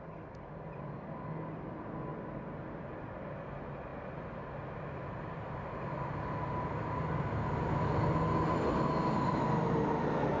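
A yellow railway works train approaching and passing close by, growing steadily louder and staying loud from about seven and a half seconds in, with a steady whine running through the rumble.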